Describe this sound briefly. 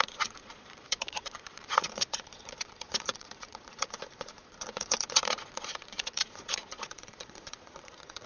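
Scattered, irregular clicks, taps and scrapes of a hard plastic laptop case being handled, turned over and worked on with a screwdriver during disassembly.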